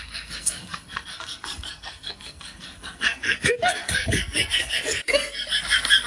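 Dog lapping water from a bowl in quick, even laps, then a person laughing from about two and a half seconds in, louder than the lapping.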